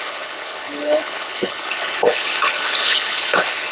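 Chicken drumsticks sizzling as they brown in hot oil in a nonstick frying pan, with metal tongs clicking and knocking against the pan several times as the pieces are turned.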